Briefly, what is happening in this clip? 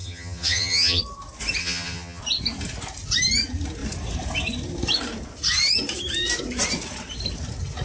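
A room of caged canaries chirping: many short, high, sweeping call notes scattered throughout, with wings flapping and rustling as birds flit about their wire cages.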